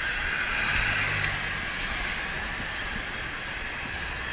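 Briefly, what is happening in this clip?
Road bike riding along a street, heard through a helmet-mounted action camera. Wind rumbles steadily on the microphone under a hiss of tyres and traffic that swells and fades several times.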